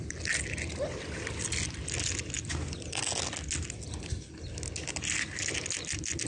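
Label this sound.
seashells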